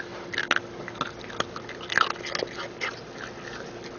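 Dachshund chewing a small hard dog biscuit taken from fingers: a series of irregular crunches and bites.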